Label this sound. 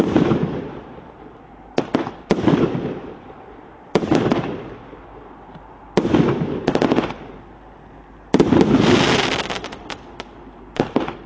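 fireworks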